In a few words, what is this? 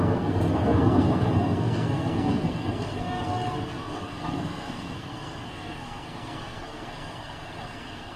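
rumble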